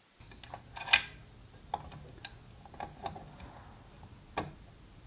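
Light clicks and ticks of pliers and wire being handled at a metal amplifier chassis: a handful of short, sharp clicks at uneven spacing, the loudest about a second in.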